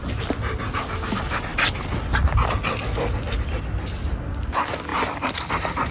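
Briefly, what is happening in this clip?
Pit bull panting while it rolls and wriggles on its back.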